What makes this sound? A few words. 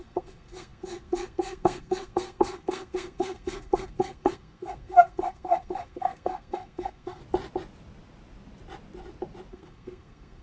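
pencil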